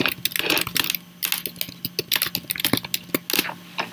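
Typing on a computer keyboard: a quick, irregular run of key clicks, the loudest strike about three and a half seconds in.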